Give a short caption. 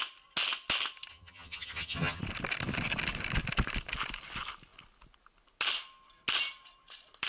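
Rapid pistol fire from a single-stack 1911-style pistol shooting an IPSC Classic stage, in quick pairs and strings of shots with short pauses between them.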